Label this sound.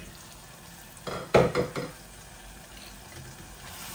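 frying food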